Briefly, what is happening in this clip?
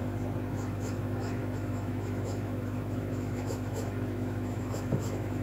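Pencil scratching on drawing paper in short strokes, over a steady low electrical hum.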